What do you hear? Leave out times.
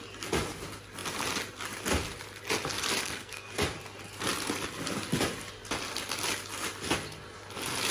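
Plastic bags of frozen dumplings crinkling and knocking as they are handled, slid across a glass freezer lid and dropped into a cardboard box.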